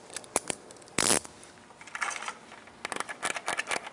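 13 mm ratchet wrench tightening the nut on a battery cable post: scattered light metal clicks and one short scrape, then a fast run of ratchet clicks, about five a second, over the second half.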